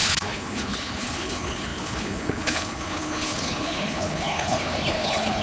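A moment of stir-fry sizzling in a wok cuts off abruptly, then birds chirp faintly over a quiet outdoor background.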